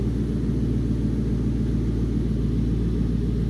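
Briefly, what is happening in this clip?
Pontiac Firebird engine idling steadily.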